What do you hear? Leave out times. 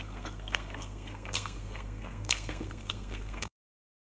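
Close-miked eating sounds: fingers squishing and scooping vegetable biryani, with wet mouth smacks and chewing, heard as scattered short clicks over a low steady hum.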